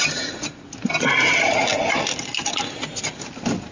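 Plastic wiring-harness plugs on an ignition switch being handled and unclipped by hand: a stretch of rustling about a second in, then a few sharp plastic clicks as the locking tabs are pushed in.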